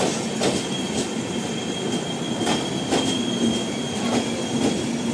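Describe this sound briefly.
The Pawan Express passenger train running past on the platform line.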